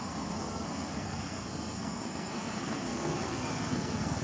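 A steady low rumble of background engine-like noise, growing a little louder near the end.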